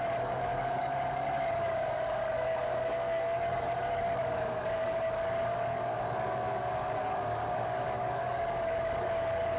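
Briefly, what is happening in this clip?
WLToys V262 quadcopter's motors and propellers whining steadily, heard up close from a camera strapped to its frame.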